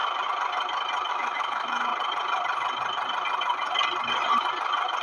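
Small electric motor and gearbox of a homemade toy tractor whirring steadily with a light rattle as it drives.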